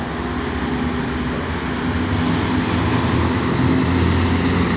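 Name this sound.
vehicle engine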